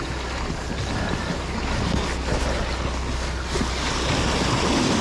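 Sea water washing against the pier, with wind rumbling on the microphone; a louder rush of a wave builds near the end. A single sharp knock about two seconds in.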